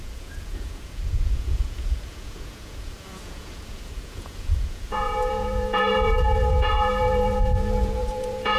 Soundscapes > Urban
250830 11h59 Gergueil Bells from West
Subject : Recording the church bells Date YMD : 2025 August 30 Around 11h59 Location : Gergueil 21410 Bourgogne-Franche-Comté Côte-d'Or France. Sennheiser MKE600 with stock windcover. P48, no filter. A manfroto monopod was used. Weather : A little windy more than the wind-cover could handle. Processing : Trimmed and normalised in Audacity. Notes : I had my back to the south trying to use my body as a windshield. My grandmother on her death-bed, a bit confused wanted me to record the bells facing to the east as the bells "project to the est". I obliged so headed west, to record to the east.
Cote-dor, country-side, Tascam, mke600, France, FR-AV2, Hypercardioid, bell, rural, ring, 21410, Gergueil, mke-600, church, field-recording, ambience, shotgun-mic, Bells